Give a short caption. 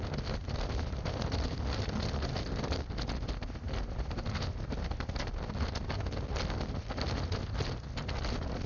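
Strong wind buffeting the microphone in a constant gusty rush, with rain, close to a wedge tornado.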